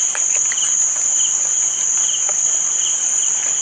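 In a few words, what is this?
insects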